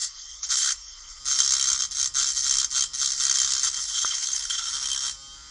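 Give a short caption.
A Hypograph tattoo machine fitted with a rotary file.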